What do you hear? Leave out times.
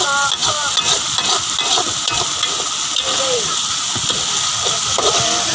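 Spice paste with lemongrass sizzling in oil in a metal wok, stirred and scraped with a metal spatula. A steady frying hiss runs under frequent short clicks and scrapes of the spatula against the pan.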